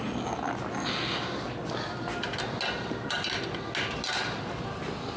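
A handful of short, light metallic clicks and clinks, several close together in the second half, from the motorcycle's key and handlebar controls being handled as the ignition is switched on.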